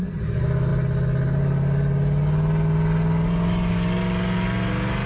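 Toyota 1UZ-FE VVTi 4.0-litre V8 in a Mitsubishi Delica van, running with the exhaust removed and a shortened air intake, heard from inside the cabin while driving. The engine gets louder about half a second in and pulls with its note climbing slowly in pitch.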